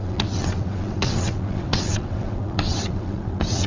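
Chalk drawing straight lines on a chalkboard: about five strokes, each a tap of the chalk followed by a short scratchy hiss, over a low steady hum.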